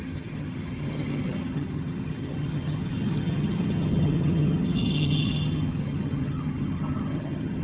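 An engine on heavy machinery running, growing louder to a peak about halfway through and then easing off. A brief high-pitched squeal is heard a little after the middle.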